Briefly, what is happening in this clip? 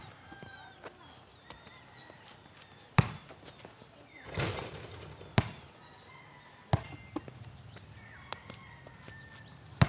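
A basketball bouncing on an outdoor concrete court.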